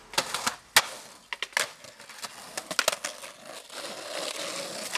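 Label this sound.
skateboard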